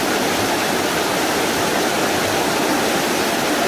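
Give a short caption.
Shallow mountain stream rushing over rocks and stones.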